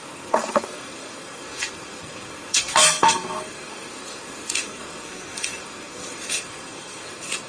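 Small metal hand trowel scraping and clinking in the soil of a trench: a pair of sharp clinks about half a second in, the loudest cluster of clinks with a short metallic ring about two and a half seconds in, then lighter ticks about once a second.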